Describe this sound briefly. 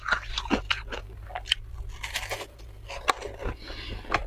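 Close-miked crunching and chewing of soft, crumbly buckwheat-style shaved ice coated in matcha powder, mixed with a metal spoon scraping and scooping through the ice in a metal tray. Dense, irregular crackly crunches.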